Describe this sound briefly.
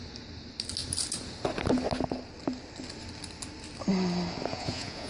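Service dog vest being handled: its plastic buckles and metal leash clip clicking and jingling.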